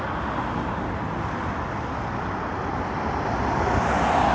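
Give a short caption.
City street traffic: a steady hum of road noise.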